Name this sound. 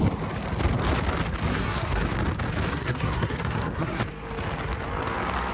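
wind noise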